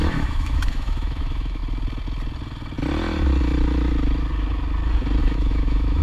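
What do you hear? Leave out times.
Dirt bike engine running at low speed on a rough trail, the throttle swelling and easing, with clatter from the bike.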